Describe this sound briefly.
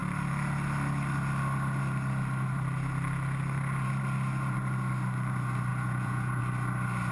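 Motorcycle engine heard from an onboard camera while riding along a road, a steady drone whose pitch shifts up and down a few times as the speed changes.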